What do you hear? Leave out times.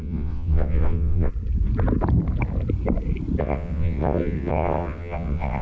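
Muffled underwater sound from a camera held beneath a river's surface: a steady low rumble of moving water with frequent small clicks and knocks.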